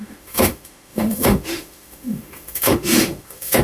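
Four sharp knocks on a hard surface in a slow, somewhat uneven rhythm.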